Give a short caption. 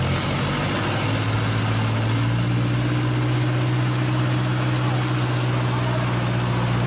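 Non-turbo Mitsubishi L200 diesel engine running out of the vehicle with no coolant in it, on a bench test before it is fitted.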